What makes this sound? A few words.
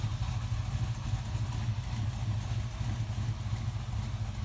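car engine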